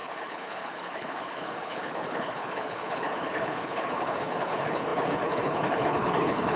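Union Pacific diesel-electric locomotive idling with a steady mechanical hum, growing gradually louder.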